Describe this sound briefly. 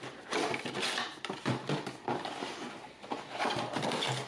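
Cardboard box and plastic packaging being handled and opened: irregular rustling, scraping and light knocks and clicks.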